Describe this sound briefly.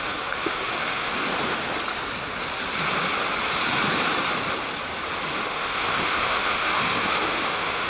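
Small waves of a calm sea lapping and washing against shoreline boulders.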